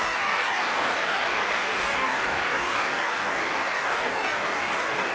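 Concert audience applauding, a steady, even clapping that holds throughout.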